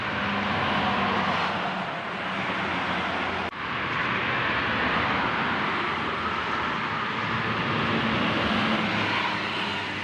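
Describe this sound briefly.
Highway traffic going past.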